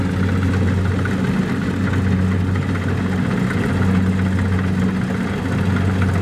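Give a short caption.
Kubota rice combine harvester's diesel engine running steadily as the machine harvests.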